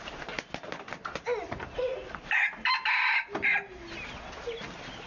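A rooster crows once, loud, starting about two and a half seconds in and lasting over a second. A few scattered knocks and taps come before it.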